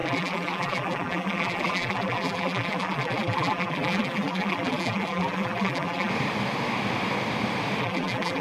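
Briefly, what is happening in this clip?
A small woodland stream rushing steadily over rocks and little cascades.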